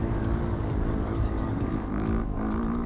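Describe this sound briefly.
Honda CRF450RX single-cylinder four-stroke dirt bike engine under way at speed.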